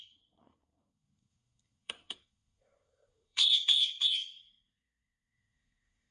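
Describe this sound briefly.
Rose-ringed parakeet giving shrill, whistle-like calls in three quick runs of three or four notes each, with a single short note in between.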